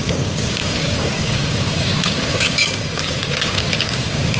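Light metallic clicks and clinks, a handful spread unevenly, as a diamond cutting disc is handled on an angle grinder's spindle to be turned around because it was mounted backwards. A low steady hum sits underneath.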